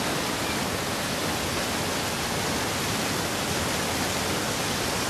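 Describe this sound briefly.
A waterfall pouring down rock faces and over boulders.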